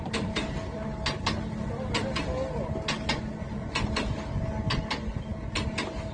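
Wooden machinery of a paltrok wind sawmill knocking as its sails turn: pairs of sharp clicks about once a second over a steady hum.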